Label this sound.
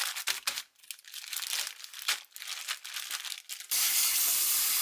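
plastic bag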